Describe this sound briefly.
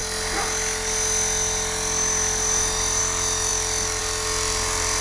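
Esky Honeybee Belt CP electric RC helicopter hovering.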